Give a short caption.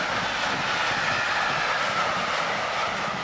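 Long container freight train passing close: steady rolling noise of the wagon wheels on the rails.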